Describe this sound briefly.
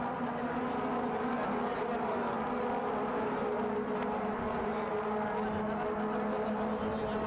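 A steady engine drone holds one pitch.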